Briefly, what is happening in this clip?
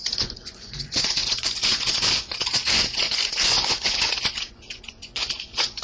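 Foil trading-card pack wrapper being handled and torn open: a few sharp crackles.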